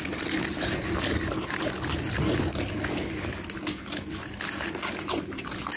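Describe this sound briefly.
Dogs crunching and chewing dry biscuits, a run of small crackling crunches.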